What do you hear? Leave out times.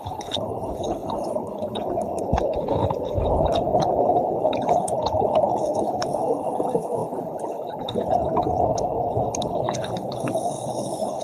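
Muffled underwater rush of strong current against a sealed action-camera housing, with scattered sharp clicks and a few brief bursts of bubbling.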